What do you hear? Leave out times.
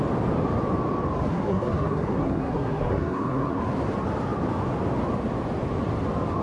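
Storm wind and heavy surf: a steady, loud rush of noise.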